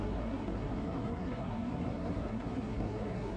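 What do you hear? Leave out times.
Helicopter in flight.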